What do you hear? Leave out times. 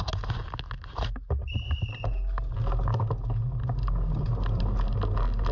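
Cyclo-cross bikes moving off in a bunched race start, heard from a camera mounted on one of the bikes. Scattered clicks and knocks come first.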